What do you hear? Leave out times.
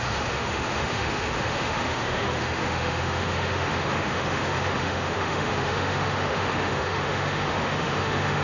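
A 1956 Ford tractor's six-volt four-cylinder engine is cold started without starting fluid.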